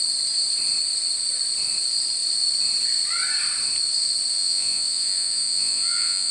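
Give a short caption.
Hundreds of bell-shaped wind chimes (fūrin) hanging in a tree, ringing together in the breeze as a continuous, shimmering high chime.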